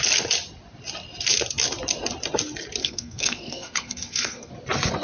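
Cardboard and plastic-film packaging of a table tennis rubber being opened by hand, rustling and crinkling in short irregular bursts as the folded card sleeve is pulled open.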